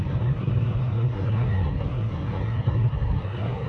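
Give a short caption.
Steady low rumble of a moving vehicle's engine and tyres, heard from inside the cab as it drives along at an even speed.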